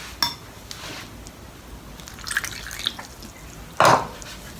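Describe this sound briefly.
Wire whisk stirring wet flour batter in a glass bowl: irregular light ticks and soft scraping of the wires against the glass.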